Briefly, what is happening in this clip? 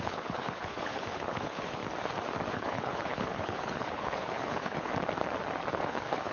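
Heavy monsoon rain falling steadily, a dense even hiss of drops on the road and standing water.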